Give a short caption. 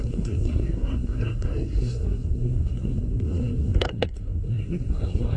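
Eiffel Tower lift cabin climbing the tower: a steady low rumble.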